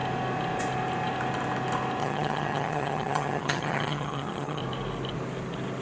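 A small motor running with a steady whine over a low hum; the whine cuts off about three and a half seconds in, and a few light clicks sound along the way.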